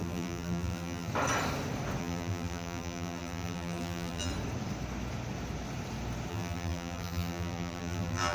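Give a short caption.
Steady low rumble of ships' engines during berthing, mixed with wind on the microphone.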